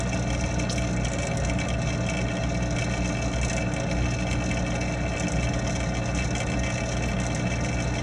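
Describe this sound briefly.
Steady hum of the pond's water pump and filter running, heard through an underwater camera, with several fixed tones over a constant wash of water noise.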